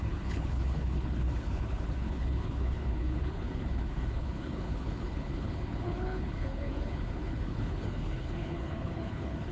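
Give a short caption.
Car driving, heard from inside the cabin.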